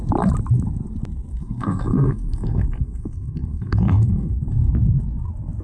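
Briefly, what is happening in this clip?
Water heard from a camera held underwater: a low, muffled rumble of moving water stirred by a swimmer, broken by a few short, brighter bursts of bubbles and splashing at the surface.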